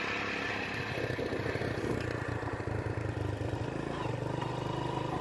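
An engine running steadily at a constant speed, with a continuous high hiss above it.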